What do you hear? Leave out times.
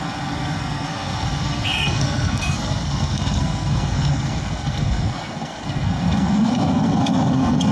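Diesel engine of heavy construction machinery running steadily.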